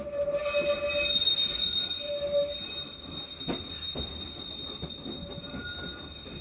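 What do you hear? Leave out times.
Metro train wheels squealing on curved track and switches.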